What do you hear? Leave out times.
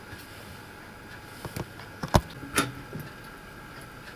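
A quiet room with a scattered series of light, sharp clicks and taps, as of small objects being handled and set down.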